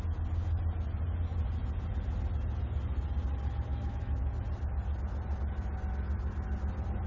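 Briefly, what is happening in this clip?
Steady low rumble of a freight train on the move.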